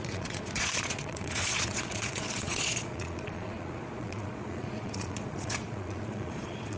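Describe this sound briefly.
Clear plastic packaging crinkling and crackling as hands work a small tripod part out of its wrapper.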